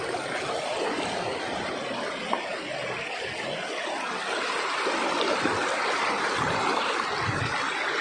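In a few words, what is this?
river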